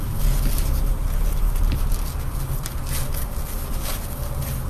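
Deco mesh rustling as hands fold and pinch a petal, with scattered small crackles.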